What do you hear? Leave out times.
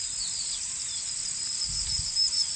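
Rural outdoor ambience: small birds chirping throughout over a steady high-pitched hiss.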